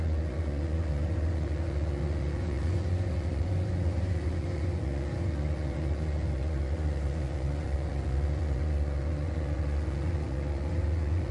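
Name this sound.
truck engine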